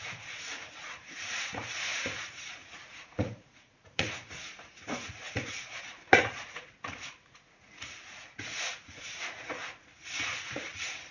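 Hands kneading soft baklava dough in a plastic bowl: quiet rubbing and pressing, with a few sharper knocks, the loudest about six seconds in.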